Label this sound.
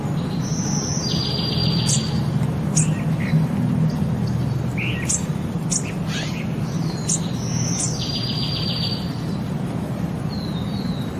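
bird chirps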